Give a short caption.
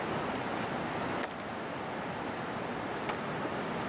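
Steady rush of a glacial meltwater cascade pouring down the rocks beside a tidewater glacier, with a few faint light ticks over it.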